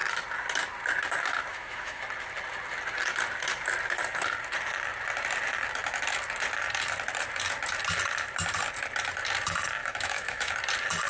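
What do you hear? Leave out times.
Many marbles rolling and clattering through a plastic marble run, circling inside the wide plastic funnel bowls with a dense stream of clicks over a steady rolling whir.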